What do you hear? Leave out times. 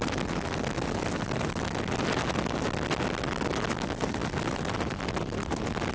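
Strong storm wind buffeting the microphone: a loud, steady rumble.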